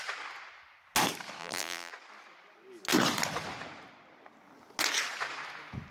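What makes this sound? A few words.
handgun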